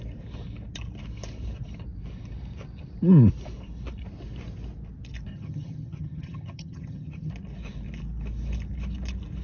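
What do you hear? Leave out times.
Close mouth sounds of a person biting into and chewing a breaded-chicken burger with lettuce: soft crunches and small wet clicks.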